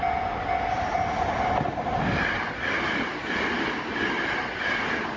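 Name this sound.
train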